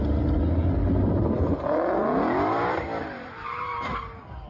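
Ford Shelby GT500's supercharged V8 running with a low rumble, then revving hard with a rising pitch about one and a half seconds in as the rear tyres spin and squeal in a burnout.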